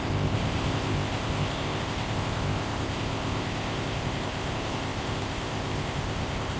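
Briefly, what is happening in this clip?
Steady rush of water pouring over a dam spillway, an even, unbroken roar of falling water.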